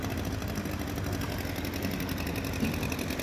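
Small antique outboard motor running steadily at low speed, a low hum with a fast, even rattle above it.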